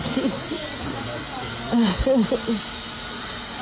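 A woman laughing in short bursts, once right at the start and again about two seconds in, over a steady background hum with a faint high whine.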